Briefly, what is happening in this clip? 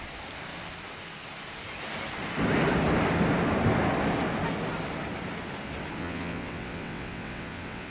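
Heavy rain pouring steadily.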